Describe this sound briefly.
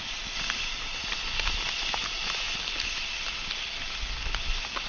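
Hot dogs sizzling as they cook: a steady hiss with scattered small pops.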